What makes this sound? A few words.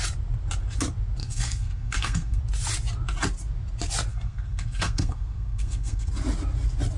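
trading cards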